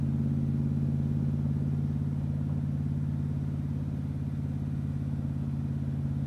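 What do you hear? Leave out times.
1974 Chevrolet Corvette's V8 engine running steadily at cruising speed with no revving, heard from the open cockpit with the top off. The owner says it runs rough in the cold, with the engine not yet up to temperature.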